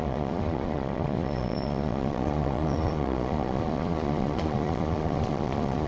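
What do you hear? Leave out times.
The Caterpillar C9 ACERT diesel engine of a 2004 Neoplan AN459 articulated bus running, heard from a rear seat inside the bus.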